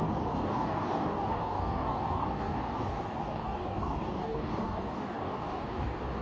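Steady low rumble of motor traffic in a town street, a heavy vehicle such as a truck or bus, slowly fading.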